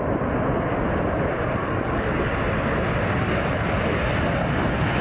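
F-15E Strike Eagle taking off, its twin jet engines at takeoff power: a loud, steady rush of jet noise that grows brighter and hissier as the jet lifts off and passes close.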